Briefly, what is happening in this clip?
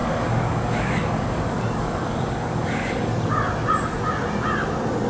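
A bird calling several times in short calls over a steady low background rumble.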